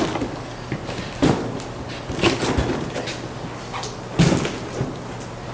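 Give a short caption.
Cardboard boxes of power tools being handled and set down on the floor, giving a few separate knocks.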